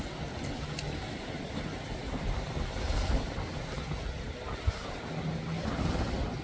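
Boat engines running underway, a steady low rumble with wake and waves splashing and wind buffeting the microphone. There is a single sharp knock about five seconds in.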